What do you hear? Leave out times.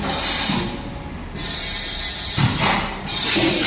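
CNC wire-bending machine working, feeding and bending mild-steel wire for fan-guard ribs.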